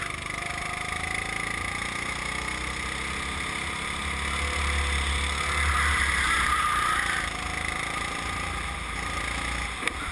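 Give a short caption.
Go-kart engine running at speed, heard from the driver's seat, with a low rumble underneath and occasional knocks.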